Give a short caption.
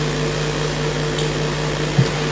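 Steady electrical hum over a light hiss.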